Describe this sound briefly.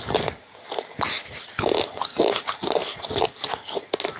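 Close-miked chewing of crunchy baked clay (Punjabi mitti), a dense, irregular run of small crisp crunches right at the mouth.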